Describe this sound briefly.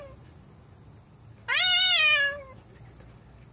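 Angry domestic cat yowling at another cat in a hostile standoff.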